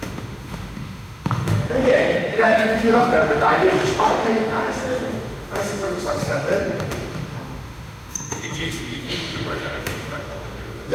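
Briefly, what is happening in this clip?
A volleyball being set by hand and bouncing on a hardwood gym floor, a few short knocks.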